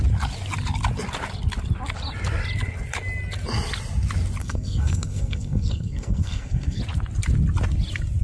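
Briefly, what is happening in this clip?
Pot-bellied pig eating at close range: snuffling and chewing, with many small irregular clicks and crunches.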